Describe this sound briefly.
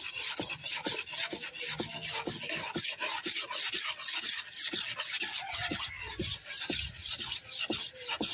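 Steel aruval blade being sharpened on a granite stone: quick rasping scrapes as the blade is stroked back and forth.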